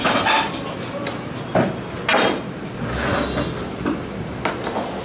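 Objects being handled and set down on a tabletop: several separate knocks and clatters, the loudest about two seconds in, over a steady background hiss.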